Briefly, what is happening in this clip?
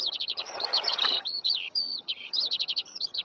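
Birdsong: a dense, continuous chorus of rapid chirps and twitters from many small songbirds.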